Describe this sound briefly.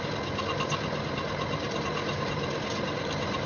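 Steady mechanical hum of a small motor running, with several constant tones.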